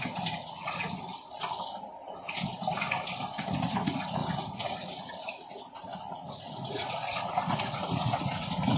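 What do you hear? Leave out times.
Kitchen tap running in a steady stream into a stainless steel bowl in a metal sink, splashing.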